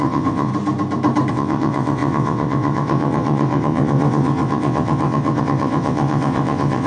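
TAIG micro milling machine running with its milling cutter taking a cut: a steady motor and spindle hum with a regular knock about four times a second. It is the even knocking of a cut that is leaving a smooth, finish-quality surface.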